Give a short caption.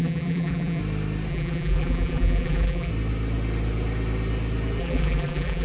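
2008 Nissan GT-R R35's twin-turbo 3.8-litre V6 (VR38DETT), running with its first catalytic converters replaced by straight pipes and the stock muffler, revved while parked.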